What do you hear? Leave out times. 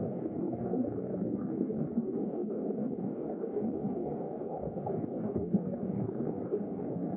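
Wind buffeting the microphone of an action camera riding in an open lift cabin, a steady low rushing noise that wavers slightly.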